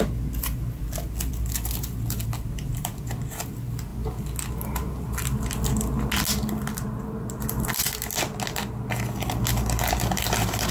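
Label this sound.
plastic wrapping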